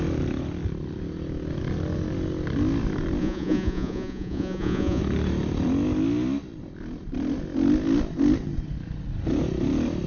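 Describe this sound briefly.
Dirt bike engine running under way, rising and falling in pitch as the throttle opens and closes.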